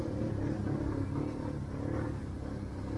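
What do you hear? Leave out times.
ATV engine running at low trail speed over rough ground, rising and falling with the throttle. A few sharp knocks stand out over it, from the machine jolting over rocks.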